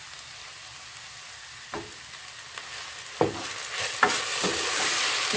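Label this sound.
frying pan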